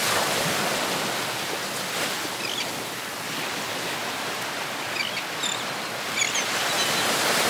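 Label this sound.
surf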